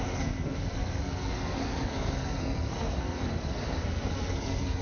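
A motor vehicle's engine running steadily with a low rumble as it travels along a street.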